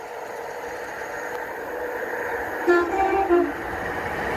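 Northern Class 150 Sprinter diesel multiple unit approaching, its running noise growing steadily louder. About three seconds in it sounds its two-tone horn in a short blast, a higher note then a lower one.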